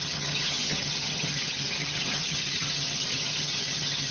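Marinated salmon fillet sizzling steadily in hot avocado oil in a nonstick frying pan, with a few light clicks of a spatula against the pan as the fish is worked loose to be flipped.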